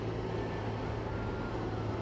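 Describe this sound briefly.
Hero Hunk motorcycle's single-cylinder four-stroke engine running at road speed with wind and road noise while passing a truck.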